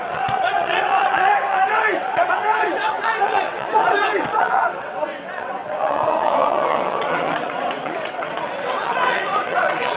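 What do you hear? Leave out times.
Live pitch-side sound of an amateur football match: players shouting and calling to each other, with spectators talking, and a few sharp knocks scattered through.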